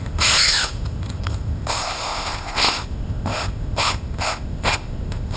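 Cordless drill's keyless chuck ratcheting as a hole saw arbor is tightened into it, in a string of short bursts with brief spins of the drill.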